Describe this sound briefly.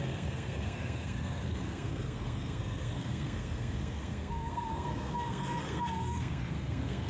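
Road traffic passing a stopped truck.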